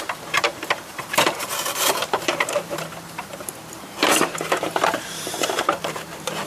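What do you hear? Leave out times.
Handling noise from the plastic housing and metal parts of a Mosquito Magnet Patriot Plus as they are moved and fitted together.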